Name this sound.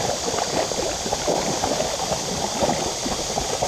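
water splashing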